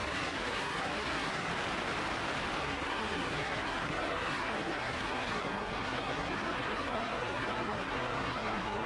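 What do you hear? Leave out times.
Loud, steady rush of wind over the onboard camera microphone of a Ritewing Zephyr II flying wing in flight in gusty wind.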